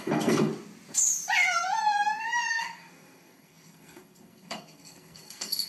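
Tortoiseshell cat giving one drawn-out meow that rises and then levels off, lasting about a second and a half, after two loud scratchy scuffs near the start. A few faint ticks follow.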